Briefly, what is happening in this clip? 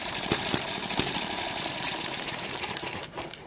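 M94 model hit-and-miss engine running, with sharp firing pops at uneven intervals over its steady mechanical clatter: the governor lets it fire only when its speed drops.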